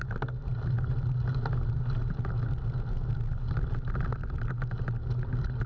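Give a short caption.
Steady wind rush and low rumble on a camera riding along with a cyclocross bike, with frequent clicks and rattles as the bike jolts over rough ground.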